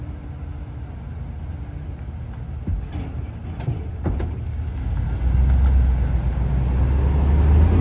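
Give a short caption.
Small split-body Ford garbage truck driving off.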